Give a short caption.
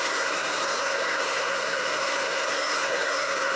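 Right angle grinder running at full speed with a Norton Bear-Tex high strength non-woven disc pressed onto carbon steel, scrubbing off heavy rust and hard scale.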